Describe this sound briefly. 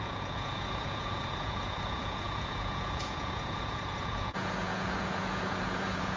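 Fire trucks' diesel engines running steadily, with a steady high whine over the low rumble.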